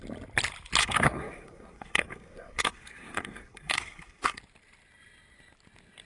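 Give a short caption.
Water sloshing and splashing around a GoPro in its waterproof housing near the surface, heard muffled through the housing, with irregular sharp pops and knocks.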